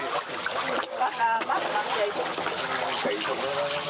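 A shoal of fish splashing and churning at the surface of murky water, a continuous patter of small splashes.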